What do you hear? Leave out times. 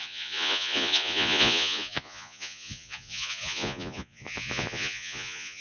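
Plastic wrapping crinkling and rustling as a packet of offerings is handled.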